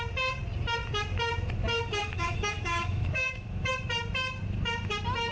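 Tour bus's basuri telolet horn playing a quick tune: a rapid run of short pitched horn notes, about three to four a second, stepping up and down in pitch. The bus's engine runs underneath as a steady low rumble.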